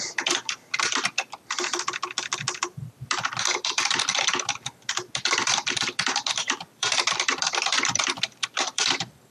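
Fast typing on a computer keyboard: rapid key clicks in bursts, broken by a few short pauses.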